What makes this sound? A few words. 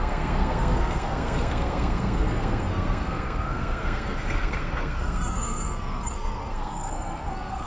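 siren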